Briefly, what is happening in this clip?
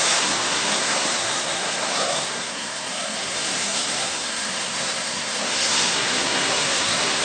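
Air bubble washing machine running: a steady rushing of churning, bubbling water in its stainless-steel tank, with the spray bars pouring water in.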